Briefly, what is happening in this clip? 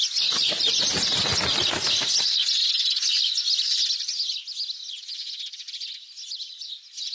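A flock of small birds twittering throughout, with two swells of many wings flapping as the flock takes off.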